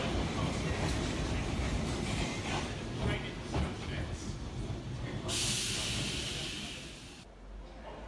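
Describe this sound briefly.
A London Underground 1972 tube stock train pulling away from the platform.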